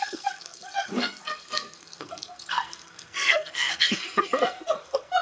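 A woman's wordless squeals and laughter just after being doused with a bucket of cold water, in short bursts that come thickest in the second half, with water still trickling and dripping.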